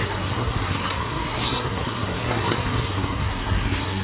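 Suzuki outboard motor idling with a steady low hum, under wind and small waves slapping the boat.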